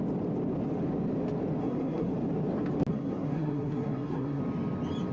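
Steady engine and airflow noise inside the cabin of an Airbus A320-family airliner descending to land, an even rumble. About halfway through the noise jumps with a brief click and carries on slightly changed.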